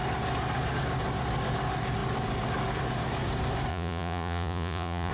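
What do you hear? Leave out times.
Class 37 diesel locomotive working steadily under power, heard through a coach's open droplight window.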